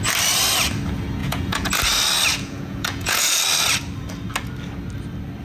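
Milwaukee 3/8-inch stubby cordless impact wrench spinning out the oil pump bolts on a GM 6.2 V8 block, in three short bursts of about half a second each, its motor whine rising and falling within each burst.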